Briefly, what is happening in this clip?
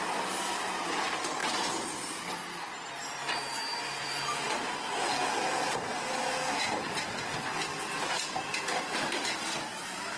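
Small automated side-loader garbage truck working a row of curbside carts: the engine runs and the hydraulic arm whines up and down, with repeated clanks and bangs as a plastic cart is lifted, shaken out and set back down.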